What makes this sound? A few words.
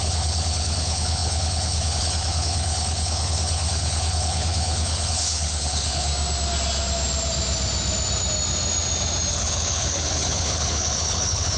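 diesel locomotive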